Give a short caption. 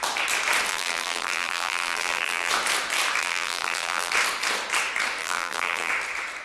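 Audience applauding.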